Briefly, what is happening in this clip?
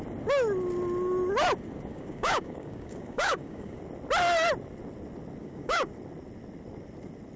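A man imitating a dog barking with his own voice.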